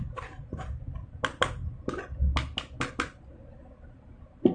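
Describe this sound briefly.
A spoon scraping and tapping against a mesh strainer as jamun pulp is pressed through it: a quick run of sharp scrapes and clicks.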